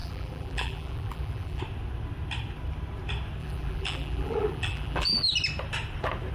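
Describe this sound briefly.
Baby monkey crying.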